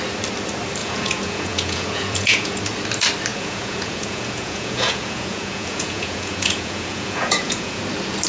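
Thick, wet egg-and-cheese topping sliding and plopping out of a ceramic bowl as a metal spoon pushes it out. The spoon gives a few scattered faint clicks against the bowl, the sharpest two about two and a half and three seconds in.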